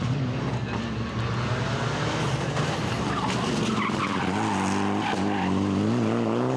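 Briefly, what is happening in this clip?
Mitsubishi Lancer Evolution rally car's turbocharged four-cylinder engine running at wavering revs as the car slides through a tight turn, with tyres skidding and scrabbling on the loose, dusty surface.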